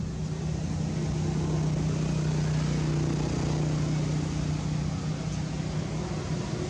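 A motor engine running steadily, a low hum with a higher overtone above it. It grows a little louder about a second in and eases off again over the last couple of seconds.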